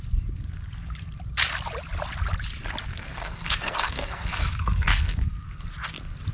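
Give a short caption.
Shallow lake water sloshing and splashing in irregular bursts as hands and a woven bamboo basket are worked through it, over a steady low rumble.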